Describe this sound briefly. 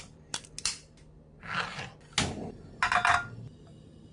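Hands kneading raw chicken pieces with minced garlic and black pepper in a glass bowl: a steady stream of small wet squelches and clicks.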